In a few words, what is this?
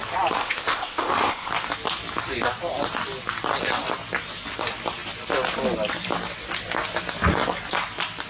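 voice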